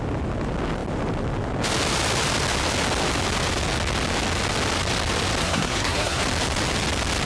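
Loud wind noise rushing and buffeting over the camera's microphone while gliding under an open parachute canopy; the hiss turns brighter about one and a half seconds in.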